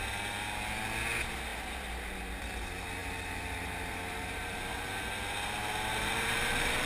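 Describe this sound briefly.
Go-kart engine at speed.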